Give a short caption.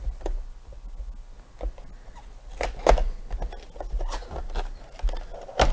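Shrink-wrap being torn off a 2021 Panini Absolute football card box and the cardboard box opened and handled: irregular crinkling, rustling and light cardboard knocks.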